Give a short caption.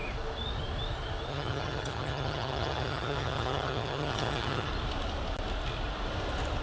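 Steady wind rush and low rumble on the microphone of a bicycle going downhill fast, mixed with road and tyre noise.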